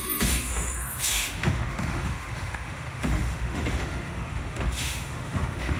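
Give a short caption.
Front-loading garbage truck with an automated cart-tipping arm.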